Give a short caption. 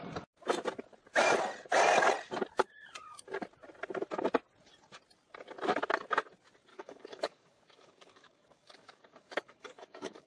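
Metal parts clanking and knocking as they are handled and fitted, with two short bursts of an angle grinder cutting. Each burst winds down in pitch as the grinder spins down.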